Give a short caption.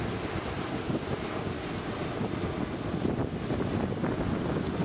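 Wind buffeting the microphone over surf breaking on the beach, with the rumble of a jet airliner's engines as it climbs away after takeoff.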